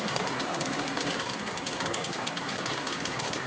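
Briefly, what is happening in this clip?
Welding-electrode production machinery running: a loud, steady mechanical hum with a fast rattling clatter.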